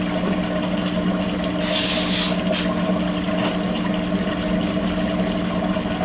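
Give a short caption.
Whirlpool WTW7300DW top-load washer running its rinse and spin cycle.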